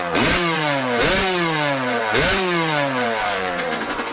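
Yamaha YZ125's 125cc single-cylinder two-stroke engine blipped three times, each rev rising sharply and then falling back toward idle. The carburetor's air screw and idle have just been adjusted to cure rich running, and it is running way better.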